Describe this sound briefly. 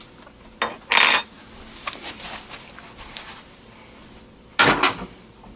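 A few scattered clinks and knocks of dishes and utensils being handled.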